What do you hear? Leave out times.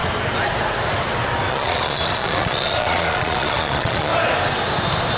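Echoing hubbub of a large hall full of volleyball courts: many overlapping distant voices with volleyballs thudding on the floor and off hands and arms.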